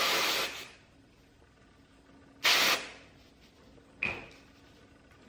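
Aerosol hairspray can sprayed into hair in two hisses: one lasting under a second at the start, a shorter one about two and a half seconds in. A brief, fainter sound follows a little after.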